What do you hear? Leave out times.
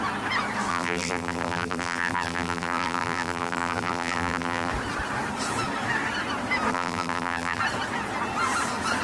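A large flock of snow geese calling together: a dense, continuous din of many overlapping honks.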